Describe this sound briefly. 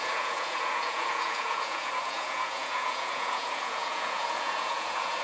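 HO-scale model freight train rolling along the track: a steady clatter of many small wheels on the rails.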